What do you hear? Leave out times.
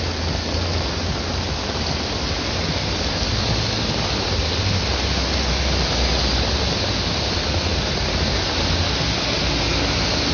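Steady heavy rain falling, a dense even hiss with a low rumble beneath it.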